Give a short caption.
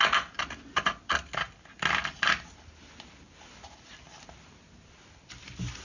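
Metal bolts and hand tools clinking, knocking and scraping against an e-bike's motor mount bracket, in short clusters with quiet pauses between.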